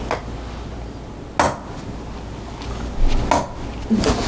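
Toy hammer knocking on a wooden bureau: sharp single knocks a second or two apart, with a few softer taps near the end.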